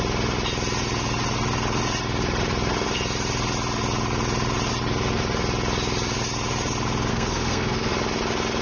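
Homemade bench circular saw running steadily while ripping waru wood boards into strips, the blade's cutting hiss shifting a few times as pieces are fed through.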